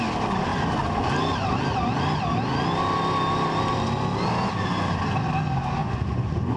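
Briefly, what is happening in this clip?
Superstock speedway car's V8 engine heard from inside the cockpit, revving up and down through the laps.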